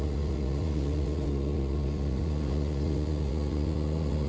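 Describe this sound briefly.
Suzuki Hayabusa's inline-four engine running at low revs, the motorcycle ridden slowly through town.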